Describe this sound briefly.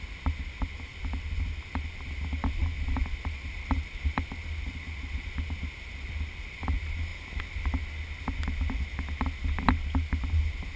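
Steady rush of a rocky stream cascading nearby, under low rumbling from a handheld camera and scattered footsteps and knocks on the trail.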